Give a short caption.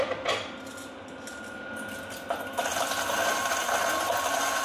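Timemore Sculptor 078S electric flat-burr coffee grinder, set to about 800 RPM at a fine espresso setting.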